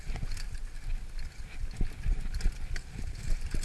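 Downhill mountain bike clattering over a rough trail at speed: irregular knocks and thuds from the wheels, chain and frame over a low rumble, the sharpest knock about two seconds in.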